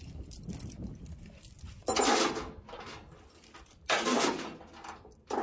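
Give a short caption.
Steel tie-down chain rattling and clanking as it is handled while chaining a load to a trailer.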